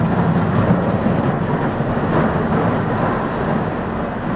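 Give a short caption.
Small wheels of a loaded hand cart rolling and rattling over a textured ramp floor.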